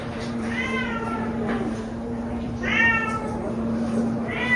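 A cat meowing three times: short, high meows that rise slightly and then fall in pitch, about a second in, around three seconds in and near the end.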